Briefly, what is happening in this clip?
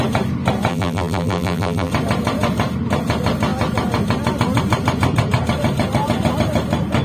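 Hyundai excavator's diesel engine running steadily.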